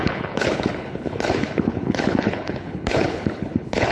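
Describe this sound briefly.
Fireworks going off all around.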